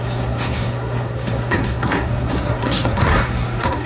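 A front door being unlatched and pulled open: a sharp clack of the latch and door about three seconds in, then a smaller click, after a few soft knocks.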